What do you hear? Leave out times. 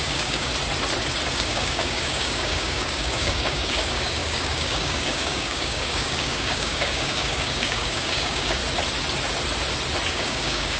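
Heavy rain falling steadily on a porch roof, an even unbroken hiss of rain.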